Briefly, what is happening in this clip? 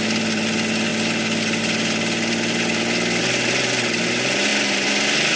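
PhilTech V12, a 108 cc liquid-cooled two-stroke glow-plug model aircraft engine, running at idle just after firing up, turning a four-blade propeller.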